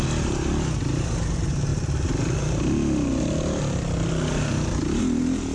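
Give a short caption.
Single-cylinder dirt bike engine running under way off-road, the revs rising and falling constantly as the throttle is worked.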